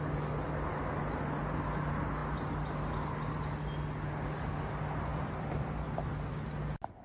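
Steady rushing background noise with a constant low hum, which cuts off suddenly near the end.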